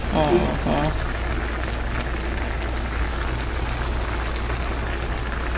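Shrimp cooking in bubbling melted butter in a skillet, a steady fine crackling sizzle. A short voice sounds just under a second in.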